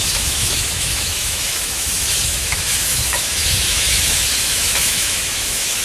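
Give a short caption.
Bacon sizzling as it fries in a pan over a small twig-stove fire.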